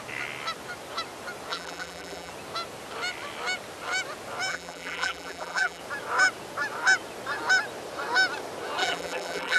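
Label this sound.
goose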